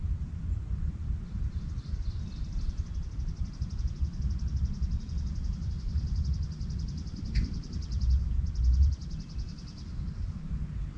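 A high, very rapid trill held for several seconds, breaking off briefly then starting again for a couple of seconds more, over a steady low rumble. A single sharp tick comes a little past halfway.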